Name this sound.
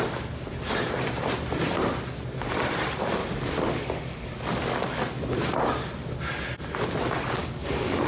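martial arts practice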